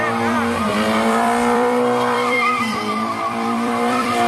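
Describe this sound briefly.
Toyota Corolla with a 1.8 engine drifting.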